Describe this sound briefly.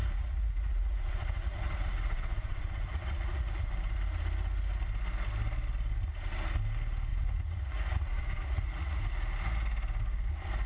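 A 31 hp Mud Buddy HyperDrive surface-drive mud motor pushing a jon boat along at a steady cruise, running with a constant low drone. A couple of sharp knocks come through.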